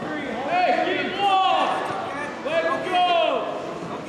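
Voices shouting from the sidelines of a wrestling mat: a series of loud, drawn-out yells that rise and fall in pitch, about four of them.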